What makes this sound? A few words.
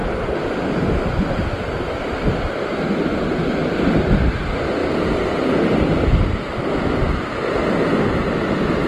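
ocean surf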